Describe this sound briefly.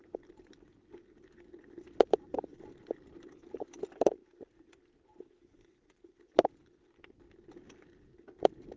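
Mountain bike rolling fast over a rough, rocky dirt trail: a steady low rolling hum with clusters of sharp knocks and rattles as the bike hits bumps and rocks.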